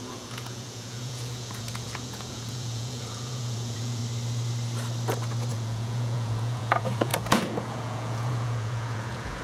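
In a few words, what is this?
mechanical hum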